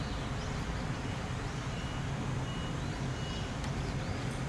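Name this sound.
station ambience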